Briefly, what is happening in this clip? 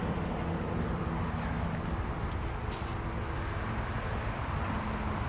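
Steady outdoor traffic and vehicle noise with a low, even hum underneath.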